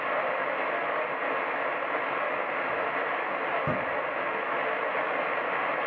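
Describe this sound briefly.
Medium-wave radio receiver giving out a steady hiss of noise, band-limited to below about 4 kHz, with no programme audible.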